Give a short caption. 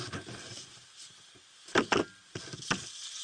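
Handsaw cutting a wooden board.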